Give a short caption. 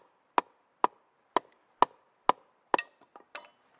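Firewood being split into kindling on a wooden board.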